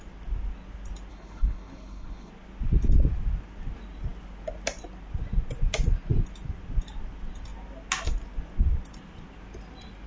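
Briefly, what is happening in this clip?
Computer mouse clicks and keyboard keystrokes at irregular intervals, mixed with occasional dull thumps.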